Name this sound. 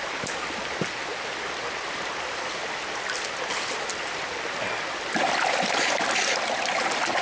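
stream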